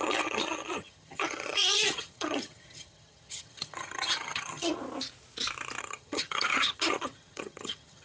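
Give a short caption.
Puppies growling in short, repeated bursts while tugging a sock between them in play.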